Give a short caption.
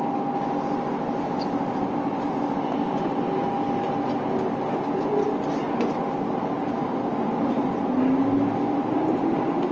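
Onboard running sound of a JR Kyushu 103 series 1500-subseries electric train car (MoHa 102-1506) in a subway tunnel, heard from inside the car: the drone of its MT55 traction motors over steady wheel-on-rail noise. Late on, a low motor tone rises in pitch.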